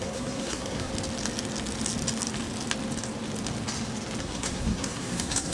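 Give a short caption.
Wood and cardboard food-and-drink boxes burning in a metal fire pit: the fire crackles.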